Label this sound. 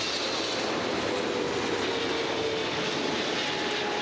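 jet airliner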